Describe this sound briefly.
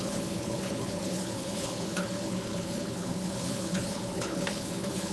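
Spinach sautéing in a hot pan, a steady sizzle with a few light clicks of a utensil stirring against the pan, over a steady low hum.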